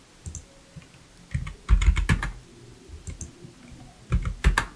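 Computer keyboard keys being tapped to type a number, in two short bursts of clicks: one about one and a half seconds in, the other near the end.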